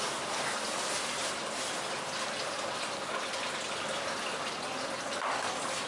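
Steady rushing noise like running water, with one sharp click about five seconds in.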